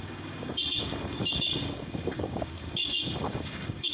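Motorcycle running along a road with steady engine and wind noise, while a high-pitched warning signal sounds four times in short bursts, each with a fast flutter.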